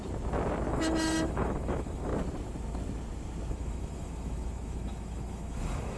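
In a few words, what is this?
boat horn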